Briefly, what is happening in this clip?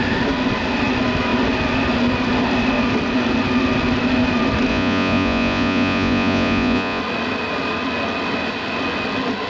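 Sintron Kossel Mini delta 3D printer's motors running.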